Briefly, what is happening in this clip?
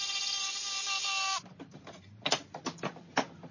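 AEG jigsaw cutting a curve in a clamped wooden board. The motor's whine dips in pitch now and then as the blade bites.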